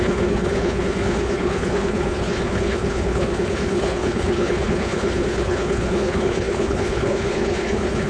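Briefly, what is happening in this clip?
Bombardier APM-100 rubber-tyred people-mover train running at a steady speed: an even running noise with one constant droning tone from the drive.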